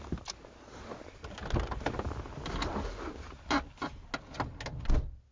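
A passenger getting out of a car: rustling and shifting with scattered clicks, then a heavy thud near the end as the car door is shut, the loudest sound.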